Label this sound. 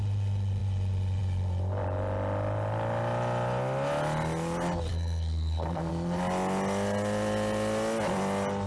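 motorcycle engine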